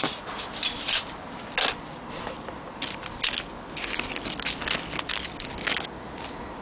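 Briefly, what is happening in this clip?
Handling noise from a tape measure and a glass-domed anniversary clock being moved about: irregular scrapes, rubs and light clicks.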